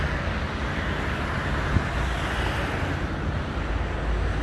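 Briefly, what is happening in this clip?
Road traffic passing: a steady roar of tyres and engines that swells and fades as vehicles go by.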